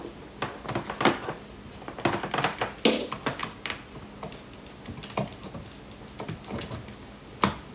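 Scattered light clicks, taps and rustling as a microwave's power cord and plug are handled and pushed into a wall outlet inside a cabinet, with one sharper knock near the end.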